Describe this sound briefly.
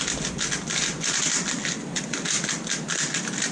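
Thunderclap v3 M speedcube, a magnetic 3x3 Rubik's cube, being turned fast.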